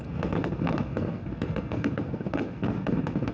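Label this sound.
fireworks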